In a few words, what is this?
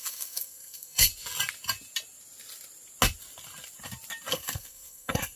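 hoe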